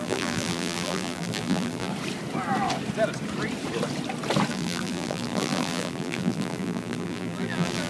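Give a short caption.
Shallow sea water lapping and splashing in small irregular bursts, with wind on the microphone.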